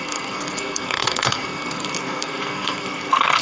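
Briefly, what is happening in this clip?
Scattered small clicks and light metallic taps from a precision screwdriver working tiny screws out of a pocket projector's plastic case, with small screws clinking onto the tabletop and the case and parts being handled.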